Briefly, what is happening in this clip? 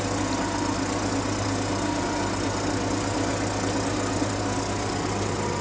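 Tractor engine running steadily under load while pulling a mounted mouldboard plough through the soil, a constant low hum with little change in pitch.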